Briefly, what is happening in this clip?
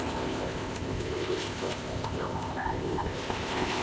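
Steady low rumble of outdoor ambience with wind on the microphone, and faint voices of people in the background.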